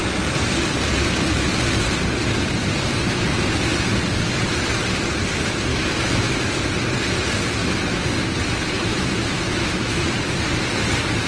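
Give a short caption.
Heavy rain falling on a car, heard from inside the cabin as a steady, loud rush mixed with the vehicle's road noise.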